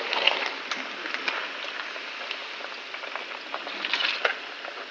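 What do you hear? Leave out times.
Chicken skin and pasta frying in hot oil in a pan.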